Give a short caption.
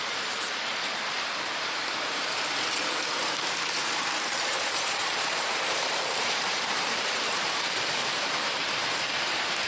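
HO-gauge model train running along the track, a steady hiss of wheels on rail.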